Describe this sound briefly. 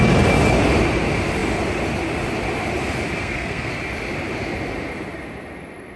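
Hokuriku Shinkansen train passing through the station at full speed without stopping.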